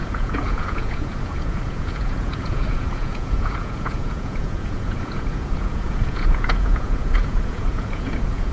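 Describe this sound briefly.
Steady wind and water noise aboard a small wooden outrigger fishing boat, with scattered light clicks and knocks as the fishing net and its line are handled.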